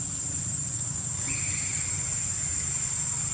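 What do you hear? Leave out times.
Insects droning in the forest.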